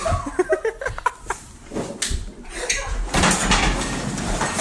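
Rowdy commotion in a small room: shouting voices mixed with several sharp knocks and bangs.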